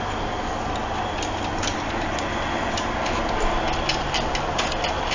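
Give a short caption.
Motorized LEGO Technic truck running on its Power Functions motors: a low steady hum with irregular plastic clicking and ticking from the gears and parts.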